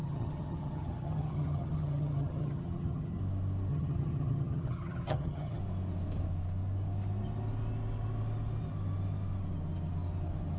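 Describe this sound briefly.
CAT 938G wheel loader's diesel engine running under load while pushing snow.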